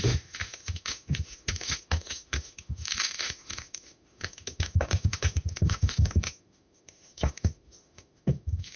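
Pink slime being squeezed and pressed by hand on a countertop: a fast run of wet crackles and pops, thinning to a few separate pops in the last couple of seconds.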